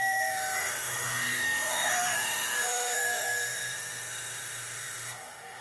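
Small pen-style Dremel rotary tool running with a fine, steady whirr while its bit grinds the plastic hand socket of an action figure wider to seat a ball peg. It winds down and stops near the end.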